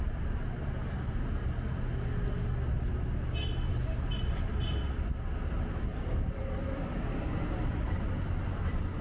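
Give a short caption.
City street traffic: a steady low engine rumble of passing cars and buses over road noise.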